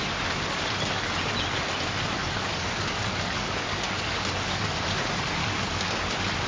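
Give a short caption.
Wood fire crackling: a steady hiss with scattered small pops.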